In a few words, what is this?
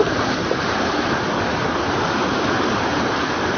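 river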